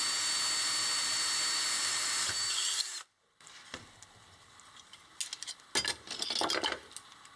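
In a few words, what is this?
cordless drill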